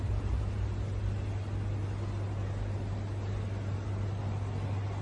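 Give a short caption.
Steady low hum with an even rumble of background noise in a large terminal hall, with no change from start to end.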